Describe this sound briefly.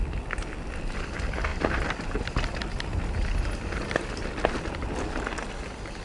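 Mountain bike descending a dirt and gravel trail: tyres rolling and crunching over the surface under a steady low rumble, with many scattered short clicks and rattles from the bike.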